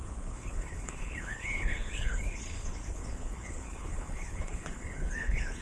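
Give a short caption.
Small songbirds chirping repeatedly in short rising and falling notes, over a steady low rumble with a few low bumps.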